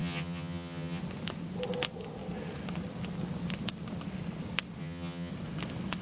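Wood campfire crackling, with irregular sharp pops and snaps, over a steady low hum.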